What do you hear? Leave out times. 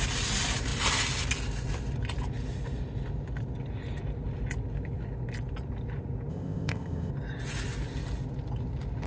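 A person chewing a mouthful of crusty Detroit-style pizza close to the microphone: many small crunching and wet mouth clicks. A steady low hum runs underneath.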